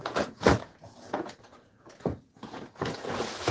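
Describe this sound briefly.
Clear plastic blister bubble and cardboard backing card of a boxed action figure being cut and pulled apart.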